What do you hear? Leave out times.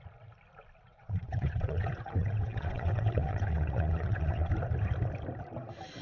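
Scuba diver breathing through an open-circuit regulator underwater: each exhalation is a long, low bubbling that starts abruptly and fades, and each inhalation is a short hiss from the regulator.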